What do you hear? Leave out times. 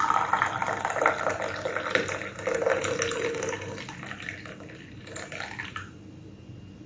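Liquid poured in a thin stream into a ceramic teacup, splashing and trickling as the cup fills.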